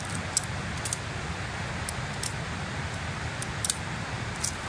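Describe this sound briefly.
Sectioned tent poles clicking and clattering as they are unfolded and fitted together, in scattered clusters of short, light clicks over a steady background hiss.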